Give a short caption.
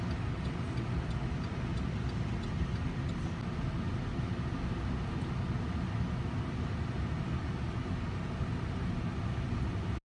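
Steady road and engine noise of a moving car, heard from inside the cabin.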